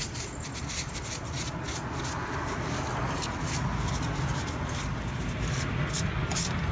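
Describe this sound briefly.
Light metallic clinks and rubbing from a fuel pump assembly being handled.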